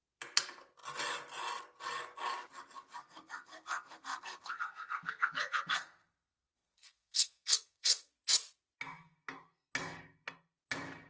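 Hand file rasping back and forth over rusty cast iron in quick, rapid strokes. After a short break about six and a half seconds in, the strokes come slower and separate.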